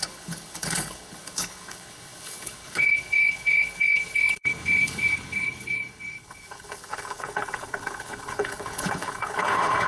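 Electric golf cart switched on with a couple of clicks from the key, then its warning beeper sounds a rapid string of high beeps for about three and a half seconds. The cart then runs and rolls, with a louder burst of noise just before the end.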